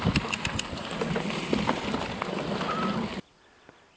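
E-mountain bike riding a trail: wind rushing on the action-camera microphone, with rattles and clicks from the bike. It cuts off suddenly about three and a half seconds in, leaving near silence.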